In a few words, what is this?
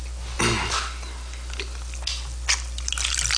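soda pouring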